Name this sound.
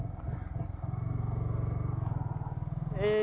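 motorcycle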